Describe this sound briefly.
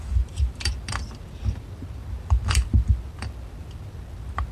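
Mikuni carburetor being handled and fitted by hand on a workbench: scattered light clicks and taps of small metal parts.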